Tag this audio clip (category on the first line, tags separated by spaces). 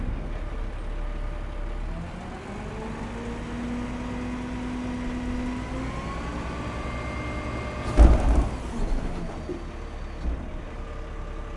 Soundscapes > Urban
Gabrbage-Truck Heavy-Equipment Trash